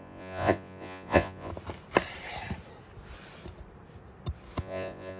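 Chef's knife cutting a red sweet pepper on a wooden cutting board: three sharp knocks of the blade on the board in the first couple of seconds, with softer slicing and scraping in between and after, then two lighter knocks later on.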